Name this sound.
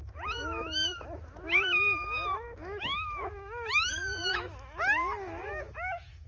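puppy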